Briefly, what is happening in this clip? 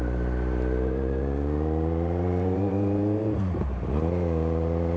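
Motorcycle engine under acceleration.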